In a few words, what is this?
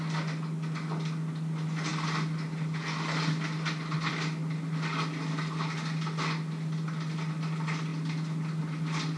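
wrapper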